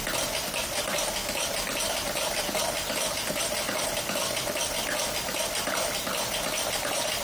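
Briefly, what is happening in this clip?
Homemade Stirling engine running, with a rapid, even clicking from each turn of its mechanism over a steady hum; it grows louder as it runs.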